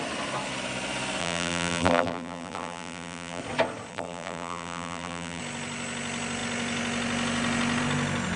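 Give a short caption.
John Deere 333E compact track loader's four-cylinder turbo diesel running, its pitch rising and falling as the machine drives, turns and moves its lift arms.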